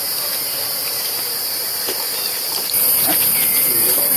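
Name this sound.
insects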